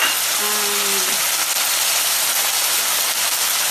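Shawarma meat, onion and green bell pepper sizzling steadily in a pot, the cooking water nearly boiled off, with two sharp clicks at the very start.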